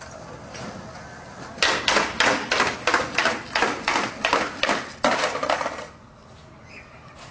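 Skateboard rolling down a flight of concrete stairs, its wheels clacking hard on each step edge: about ten sharp hits at two to three a second, starting about one and a half seconds in and stopping about five and a half seconds in.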